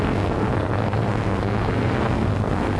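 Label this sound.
drone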